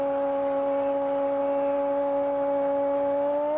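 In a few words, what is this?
commentator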